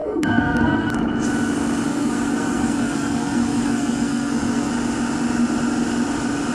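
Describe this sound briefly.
Mazak Integrex mill-turn machine running a cut. The spindle and drive give a steady whine that shifts pitch a couple of times, under a hiss of flood coolant spraying on the spinning part.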